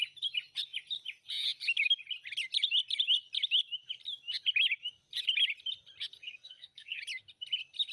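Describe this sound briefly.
Sooty-headed bulbuls chirping busily and without let-up, a dense run of short overlapping chirps and bubbly phrases with only brief pauses. It is a bulbul call used as a lure to draw wild bulbuls to a perch.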